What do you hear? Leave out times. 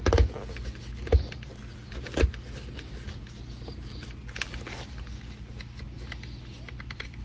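Clips and webbing of a clip-in M1 helmet liner suspension clicking and knocking against the inside of a steel M80 helmet shell as they are fitted by hand.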